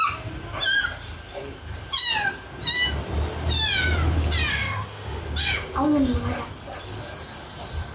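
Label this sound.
animal call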